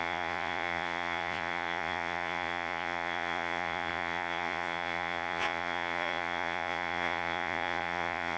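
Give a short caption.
An engine idling steadily, its drone carrying two constant tones, with a few sharp clicks now and then.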